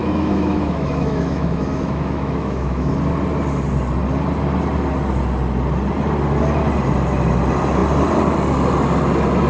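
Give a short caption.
Kubota compact track loader's diesel engine running under load as it pushes dirt, a steady hum whose pitch dips and recovers several times as the load changes.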